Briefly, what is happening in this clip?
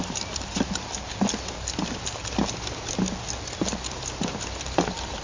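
Footsteps on wooden boardwalk planks.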